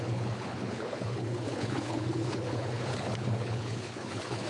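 A boat's engine droning steadily under the rush and splash of water churning along the moving hull.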